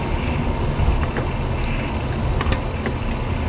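Steady low road and engine rumble of a car driving in town, heard from inside the cabin, with a faint steady hum and a few light clicks.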